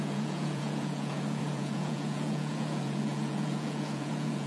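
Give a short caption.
A steady low hum with an even hiss above it, unchanging throughout, like a small motor or appliance running.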